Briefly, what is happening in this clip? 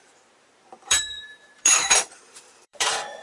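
Liquids poured from bottles into a clay pot, with sharp clinks of glass and ceramic scattered through.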